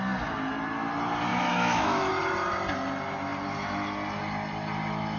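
Two drag-racing cars, a naturally aspirated Chevrolet Camaro SS V8 and an Acura NSX, accelerating hard down the strip side by side. Their engine notes climb and drop back in steps as they shift up through the gears, loudest about one and a half seconds in.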